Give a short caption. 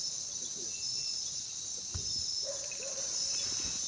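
Nighttime rainforest insect chorus: a steady, high-pitched pulsing trill that never lets up. Shorter chirping calls come and go lower down.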